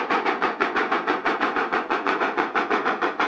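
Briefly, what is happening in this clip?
D&RGW 2-8-2 No. 482, a K-36 narrow-gauge steam locomotive, working hard as it approaches, giving a rapid, even beat of exhaust chuffs.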